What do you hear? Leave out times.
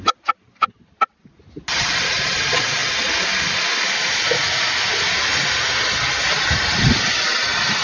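Knife slicing mushrooms on a cutting board, a run of sharp knocks.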